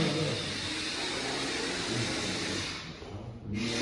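A steady rushing hiss, like air blowing, that stops about three seconds in, with faint voices underneath.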